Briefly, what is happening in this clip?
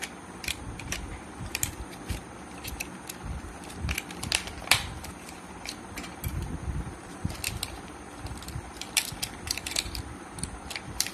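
Clear plastic blister packaging being pried at by hand and cut with scissors: irregular clicks, crackles and snips of stiff plastic, some much louder than others.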